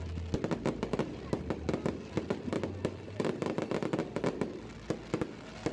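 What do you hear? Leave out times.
Aerial fireworks going off in quick succession.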